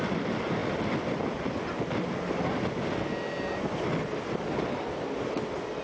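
Catamaran ferry under way: a loud, steady rumble of its engines mixed with water rushing past the hulls, with a faint steady hum underneath.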